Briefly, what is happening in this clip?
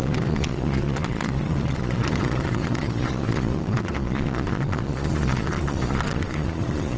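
Engine and road noise heard inside the cabin of a Seat Ibiza Cupra driven hard, the engine note rising and falling as the revs change through the bends. Short knocks and rattles are scattered through it.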